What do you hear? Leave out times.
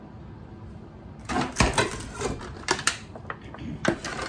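Hands pressing and patting raw ground beef into a loaf in a disposable aluminum foil pan: scattered small clicks and crinkles from the thin foil.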